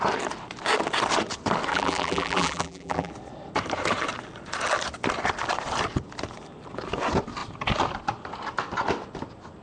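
Plastic wrapping on a box of baseball card packs being torn open and crumpled, in irregular crackly bursts that stop shortly before the end.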